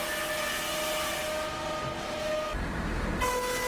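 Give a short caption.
Large sawmill circular saw cutting through a log: a steady whine with a high hiss.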